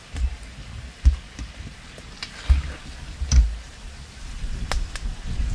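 A long metal slotted spoon clinking a few times against a steel bowl and an iron wok as fried eggplant is lifted out of hot oil, over low thumps and rumble.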